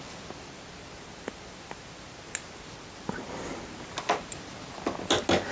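Light handling noises at a fly-tying bench as strands of flash material are pulled from their pack: a few faint ticks, then a cluster of sharper clicks and rustling in the last couple of seconds.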